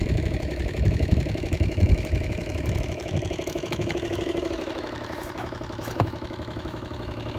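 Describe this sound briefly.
Small boat motor running steadily with a steady hum.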